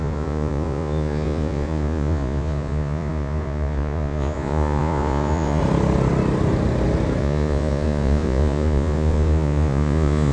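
Road traffic: the engines of motor vehicles running steadily, getting a little louder over the second half.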